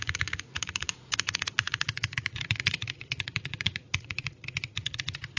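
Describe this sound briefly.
A GEONWORKS F1-8X 722 mechanical keyboard with lubed Durock Cherry Blossom linear switches (full POM housings, Cherry MX Red stems, filmed) on an aluminium leaf-spring plate, no foam: a quick run of key presses.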